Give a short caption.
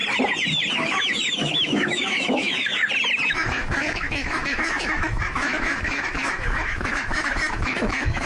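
A run of edited-together animal sounds.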